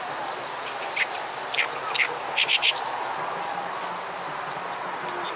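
Oriental reed warbler singing: a few scattered short, high notes, then a loud quick cluster of notes about two and a half seconds in.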